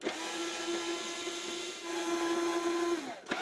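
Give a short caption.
Cordless power screwdriver running at a steady whine, backing out the screws that hold the two halves of a portable air conditioner's blower housing together. It runs in three stretches.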